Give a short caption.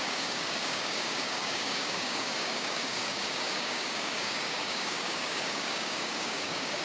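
A mountain river rushing over rocks in rapids and a small waterfall: a steady, even rush of water.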